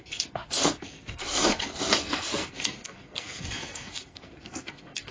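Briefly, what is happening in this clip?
Close-miked eating sounds: wet chewing and lip-smacking, a dense run of quick irregular mouth clicks from people eating noodles and soft steamed buns.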